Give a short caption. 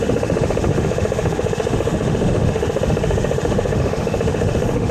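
Motorised wooden boat's engine running steadily with a fast, even beat, heard from on board.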